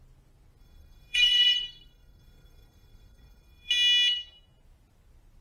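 ROCKBROS electric bike horn sounding two short high-pitched blasts, each about half a second long and a couple of seconds apart.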